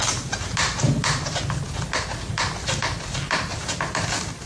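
A series of sharp, light clicks and taps, about two a second and unevenly spaced, from hands fitting hard plastic parts and a screw on an RC truck's chassis.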